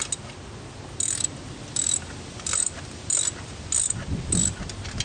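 Ratchet wrench clicking in about seven short bursts, roughly one every two-thirds of a second, as a bolt is worked. Some low knocking from handling comes near the end.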